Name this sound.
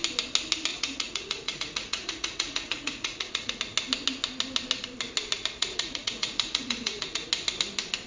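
sieve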